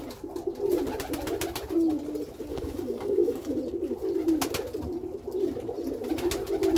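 Several domestic pigeons cooing continuously, low wavering coos overlapping one another.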